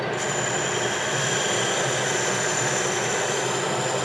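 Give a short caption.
Metal lathe boring a taper inside a cast iron casting: the boring bar cutting with a steady metallic hiss and high squealing tones.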